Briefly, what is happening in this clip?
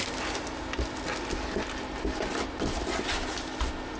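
Cardboard box and packaging being handled: rustling with scattered knocks and taps.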